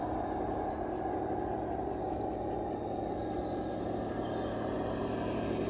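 Heng Long 1/16 Tiger 1 RC tank's built-in sound unit playing its engine-idle effect, a steady rumble that holds even and unchanged throughout.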